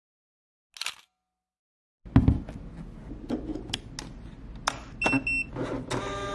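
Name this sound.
label printer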